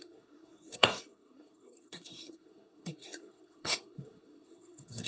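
Kitchen knife slicing through tomatoes and knocking on a wooden cutting board, about one stroke a second.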